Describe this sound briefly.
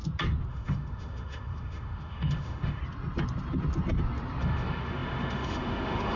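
Scattered clicks and knocks of a front brake caliper being handled and fitted back over new pads.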